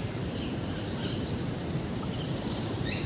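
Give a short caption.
Steady high-pitched drone of a chorus of insects, with a few faint short chirps scattered through.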